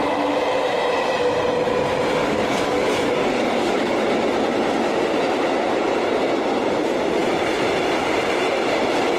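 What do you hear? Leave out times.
Electric locomotive-hauled freight train of tank wagons passing through at speed.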